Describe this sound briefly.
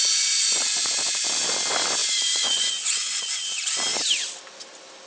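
Handheld electric drill boring pilot holes through eighth-inch steel plate.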